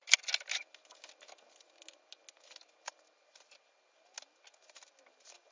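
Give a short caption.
Oak boards knocking and clacking against one another and the wooden bench as they are handled and stood on edge.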